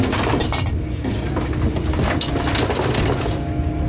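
Trawler's engine droning steadily, with a rattle of clinks and knocks as the trawl, its floats and gear pay out off the stern net drums into the sea.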